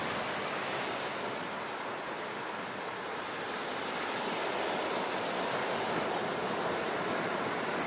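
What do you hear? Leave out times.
Ocean surf breaking and washing up a sandy beach: a steady rushing that slowly swells and eases.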